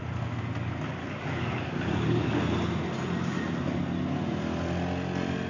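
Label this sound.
motorcycle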